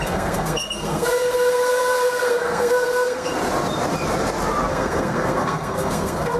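Steam locomotive whistle blowing one steady blast of about two seconds over the rolling noise and clickety-clack of the moving train. A brief second toot comes near the end.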